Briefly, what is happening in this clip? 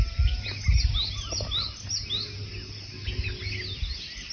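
A chorus of many birds chirping and calling, with short quick notes overlapping throughout and a steady high whine underneath.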